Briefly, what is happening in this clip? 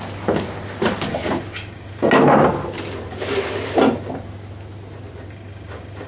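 Off-camera handling noises on a wooden workbench: several short knocks and clatters of wood and tools.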